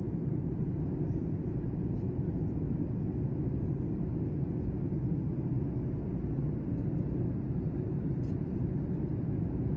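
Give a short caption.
Steady low rumble of jet engines and airflow heard inside the cabin of a Boeing 737 airliner in flight, even and unchanging.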